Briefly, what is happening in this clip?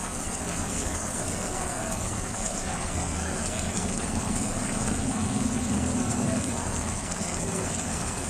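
Prawn masala gravy with coconut milk simmering in an iron kadai: a steady sizzle and bubbling.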